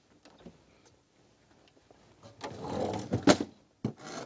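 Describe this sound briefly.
Upright freezer's plastic drawer being slid and handled.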